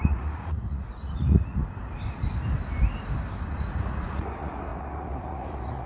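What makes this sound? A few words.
stream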